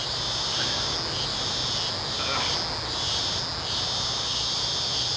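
A chorus of insects chirring in a steady high band with a faint regular pulse.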